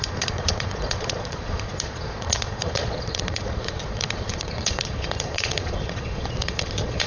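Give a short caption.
Wood bonfire crackling, with many sharp pops and snaps at irregular intervals over a steady low rumble of the flames.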